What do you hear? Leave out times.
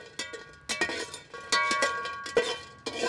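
Metal spoon stirring in an aluminium pot of water, clinking and scraping against the pot's sides and bottom with a ringing metallic tone.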